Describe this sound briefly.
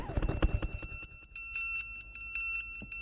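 An FPV racing quadcopter hits the grass.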